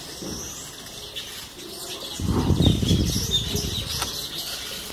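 Birds chirping faintly in the background, with a low rumble about two and a half seconds in that lasts about a second.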